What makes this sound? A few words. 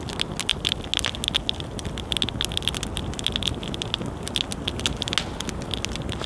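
campfire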